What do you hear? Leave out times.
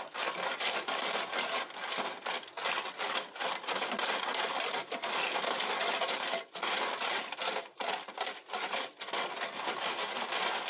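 Brush scrubbing a metal tray of wet engine valve springs and retainers, with the steel parts rattling and clinking against each other and the tray in a continuous, busy jumble with brief pauses.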